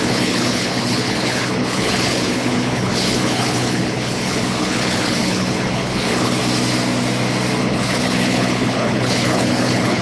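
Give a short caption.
Spar-rounding machine running, its ring-mounted cutter head circling a glued-laminated wooden mast blank and planing it round. A loud, steady mechanical hum over the continuous hiss of wood being cut.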